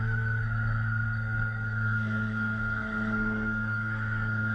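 Twin electric motors and propellers of a TwinStar RC plane running steadily at cruise, heard from a camera on board as a droning hum with a high whine.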